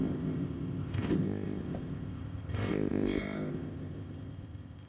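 Motorcycle engine revved three times, each throttle blip rising sharply in pitch and then falling back, the sound fading out near the end.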